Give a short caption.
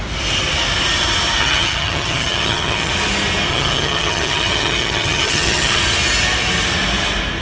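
A double-wheel wick dipping machine running: a steady mechanical rumble from its rotating drums and thread guides.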